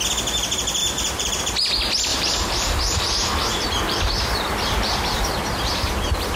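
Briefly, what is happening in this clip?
Birds calling in a garden.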